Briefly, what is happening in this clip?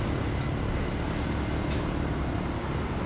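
Steady, loud road traffic heard from a bike riding along a city street, with a heavy low rumble.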